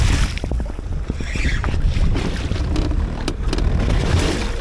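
Wind buffeting the microphone and choppy water slapping against a boat's hull, a steady low rumble with scattered light clicks and knocks.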